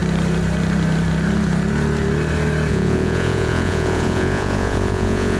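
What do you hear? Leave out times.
Can-Am ATV engine running steadily under load while driving through deep muddy water, with water and mud sloshing around the machine.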